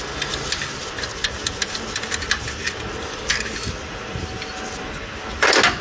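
Ratchet wrench clicking in irregular runs as the 14 mm alternator mounting bolts are loosened, with two louder short metallic rattles near the end.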